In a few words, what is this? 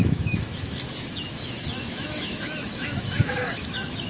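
animal bleating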